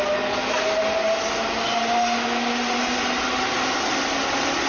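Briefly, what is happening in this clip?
Tobu 8000-series electric train pulling away from a station stop.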